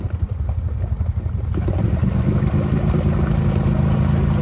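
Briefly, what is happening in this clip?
ATV engine running at low throttle.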